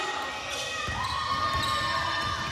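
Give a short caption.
Basketball being dribbled and bounced on a hardwood gym floor during play, amid voices talking and calling out in a large gymnasium.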